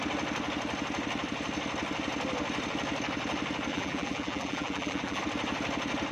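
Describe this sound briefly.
Engine-driven circular table saw running steadily with a fast even beat, its blade ripping lengthwise through waru (sea hibiscus) planks and slabs.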